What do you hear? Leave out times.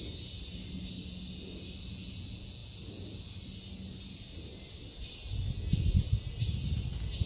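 A steady high-pitched hiss.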